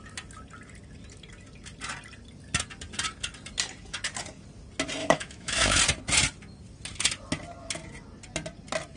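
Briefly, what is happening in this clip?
Water splashing and sloshing as a fish is washed by hand in a steel pot, with irregular clicks and knocks against the metal.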